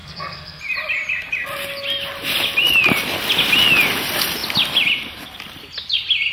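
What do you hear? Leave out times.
A pack of hunting dogs yelping and baying at a distance, many short overlapping calls over faint outdoor noise.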